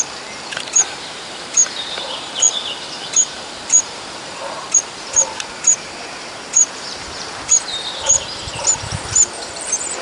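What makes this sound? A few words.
hoopoe chicks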